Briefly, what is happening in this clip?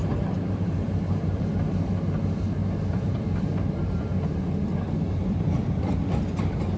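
Heavy diesel engines of an MST crawler excavator and a Komatsu D85EX bulldozer running steadily under load. Frequent metallic clanks and rattles from the steel crawler tracks and the working gear.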